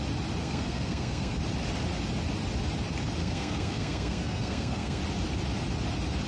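Wide curtain waterfall pouring over a long rock ledge into its pool, a steady, even rush of falling water.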